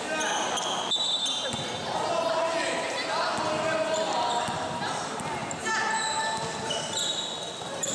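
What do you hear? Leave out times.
A basketball being dribbled and bounced on a gym court, with players and onlookers calling out over it, echoing in a large indoor gymnasium.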